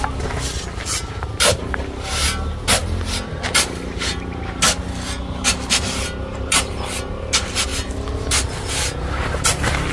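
Irregular short scraping strokes, about one a second, some sharper than others, over a low steady hum.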